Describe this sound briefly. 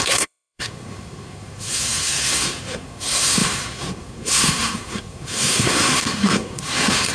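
Hands squishing and pressing slime in a glass bowl.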